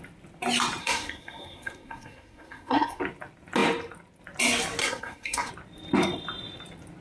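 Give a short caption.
Metal spatula scraping and clinking against a steel wok and a stainless-steel bowl as spinach-and-potato curry is spooned out, with soft wet plops of the curry landing. About a dozen short, faint strokes, some leaving a brief metallic ring.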